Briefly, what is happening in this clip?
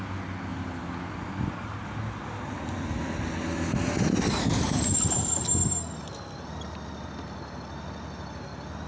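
A Honda Gold Wing touring motorcycle rides up and brakes hard to a stop.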